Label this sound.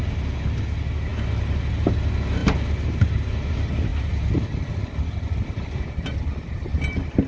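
impact wrench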